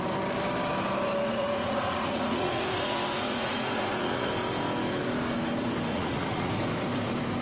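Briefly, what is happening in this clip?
A self-propelled forage harvester runs steadily under load, its engine and cutter head chopping standing corn for silage.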